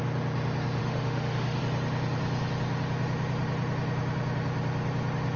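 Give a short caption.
A vehicle engine running steadily at constant speed: a loud, even low hum that does not change in pitch or loudness.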